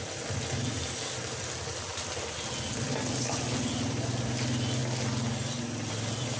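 A wooden spatula stirs crab, shrimp and vegetables cooking in coconut milk in an aluminum wok. The pot sizzles steadily, with a few short taps and scrapes of the spatula on the pan and a low hum underneath from about three seconds in.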